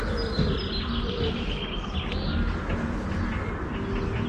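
Small birds chirping and calling over a steady low background rumble.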